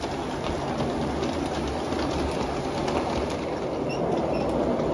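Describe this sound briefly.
G-scale LGB model train led by an Amtrak Genesis diesel rolling along the track.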